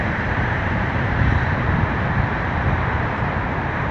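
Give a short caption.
Steady hiss and rumble of distant road traffic and wind, with no horn or distinct train sound yet.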